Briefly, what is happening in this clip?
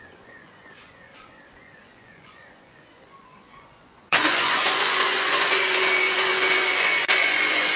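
Electric buffing wheel running with a steel knife blade held against it: a steady motor hum under a harsh hiss of polishing.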